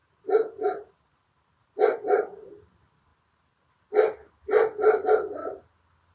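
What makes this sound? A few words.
dog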